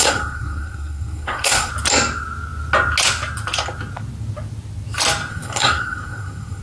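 Shop press being worked against a factory LS1 rocker arm trunnion: four pairs of sharp metal clicks, each with a short ring, a second or two apart, as the ram is pumped down on the trunnion to press it out.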